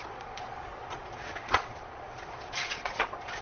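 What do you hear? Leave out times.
Sticker book pages and sticker sheets being handled and leafed through: scattered short paper rustles and light taps.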